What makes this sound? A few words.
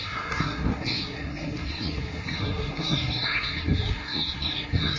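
bird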